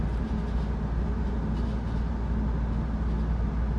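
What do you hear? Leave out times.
Chiba Urban Monorail suspended car.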